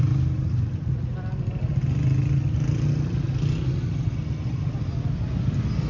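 Street traffic: motor vehicle engines running close by in a steady rumble, with people's voices in the background.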